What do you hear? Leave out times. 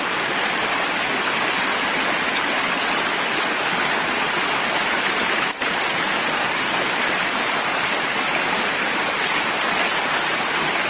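Shallow river rushing steadily over rocks and small rapids.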